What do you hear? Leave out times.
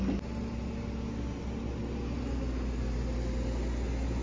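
Diesel engine of a tracked hydraulic excavator running close by, steady and loud.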